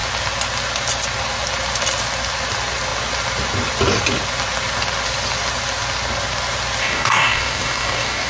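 Vegetables frying in a pot with a low, steady sizzle while garlic cloves are squeezed through a hand-held garlic press over it. A few small clicks from the press, and one sharp clack near the end.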